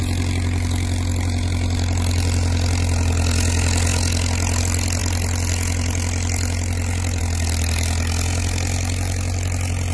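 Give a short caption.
International Harvester T-9 crawler's engine running steadily as the machine pulls a snow road drag.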